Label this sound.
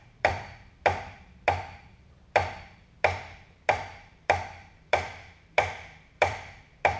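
hammer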